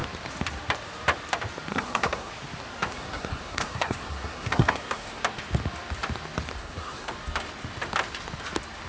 raindrops, walkers, talks, percussive sound from the microphone bag